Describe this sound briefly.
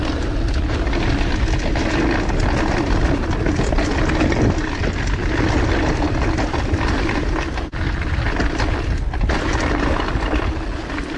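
Mountain bike rolling fast down a dirt singletrack: a steady rush of wind over the microphone on top of the tyres running on dirt and the rattle of the bike.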